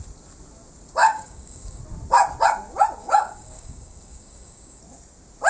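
A dog barking: a single bark, then a run of four quick barks about a second later, and one more bark near the end.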